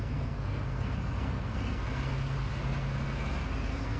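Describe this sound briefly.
A large engine idling steadily with an even, low rumble.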